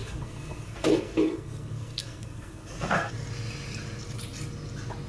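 A few short slurps of a milkshake being drunk through a straw, as separate sucks spread over a few seconds.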